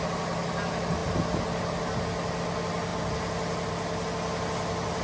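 A boat's engine running at a steady hum while underway, with water from the wake churning past the hull.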